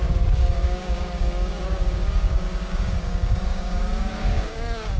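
Quadcopter propellers humming at close range, with a steady whine and buffeting from the rotor downwash on the microphone. Near the end the motors spin down, the pitch falling, and stop.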